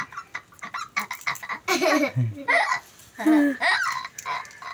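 Young children giggling and laughing in short bursts, with a toddler babbling.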